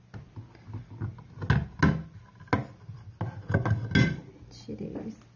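A glass mirror being worked out of a wooden picture frame: a series of sharp clicks and knocks of glass against wood and the tabletop, the loudest about four seconds in.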